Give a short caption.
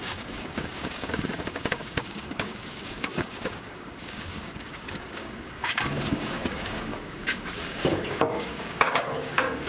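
A rag scrubbing over a primed sheet-steel car trunk floor panel, wiping it down with solvent: an uneven rubbing with scattered short clicks and knocks against the metal.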